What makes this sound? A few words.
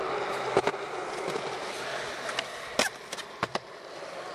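skateboard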